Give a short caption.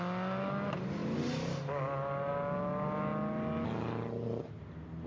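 Several performance cars accelerating hard away one after another, engines revving up through the gears with a drop in pitch at each shift.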